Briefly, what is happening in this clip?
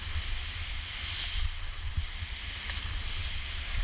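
Skis hissing and scraping over snow through a series of turns.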